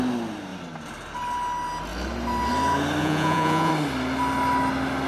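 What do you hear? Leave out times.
John Deere TC62H wheel loader with a front snow plow blade working: its engine revs up and drops back several times.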